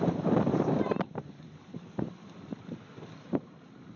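Wind buffeting the microphone for about the first second. Then a quieter stretch with a few sharp knocks.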